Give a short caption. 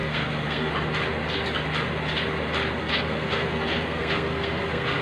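Elliptical cross-trainer being pedalled.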